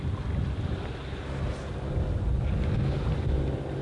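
Wind buffeting the microphone on a boat under way, over a steady low hum from the sailboat's engine running at cruise on a flat calm sea.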